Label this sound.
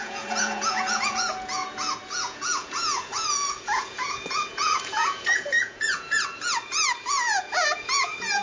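puppy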